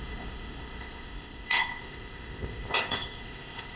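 Kitchen utensils and cookware clinking together: two sharp metal clinks with a short ring, a little over a second apart, the second followed by a lighter tick.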